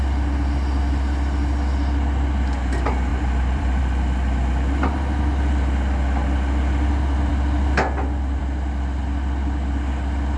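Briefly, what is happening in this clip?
Kobelco SK210LC-9 hydraulic excavator's diesel engine running steadily while the boom, arm and grapple are worked.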